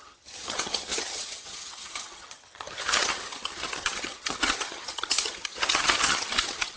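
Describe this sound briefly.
Plastic snack bags crinkling as they are picked up, turned over and handled, in irregular spells with a few short pauses.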